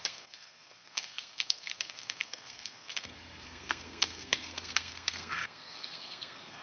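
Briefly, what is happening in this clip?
Hands working wet clay mud onto a lashed stick frame.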